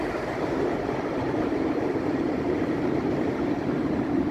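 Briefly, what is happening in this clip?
Cologne Stadtbahn light-rail train pulling out of an underground station: its traction motors whine, rising slowly in pitch as it accelerates into the tunnel, over the rumble of wheels on rails.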